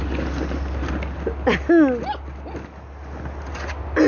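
Wind rumbling on the microphone, with faint light clatter of plastic ball-pit balls as puppies dig through them, and a short voiced exclamation or laugh about two seconds in.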